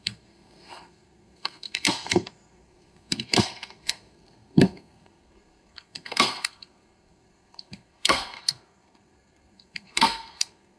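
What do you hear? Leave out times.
Manual staple gun firing staples through felt insulation into a wooden door.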